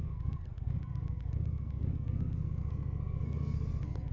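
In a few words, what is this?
motorcycle engine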